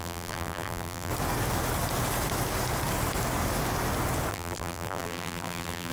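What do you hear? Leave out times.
Steady outdoor background hiss with a few sharp, light clicks and taps from food prep at a wooden cutting board: a glass oil bottle and knives being handled, and sliced peppers moved about.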